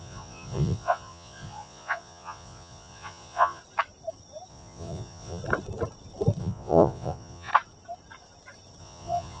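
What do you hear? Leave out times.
Distant carnival street procession heard through wind: scattered sharp cracks and knocks at an irregular pace.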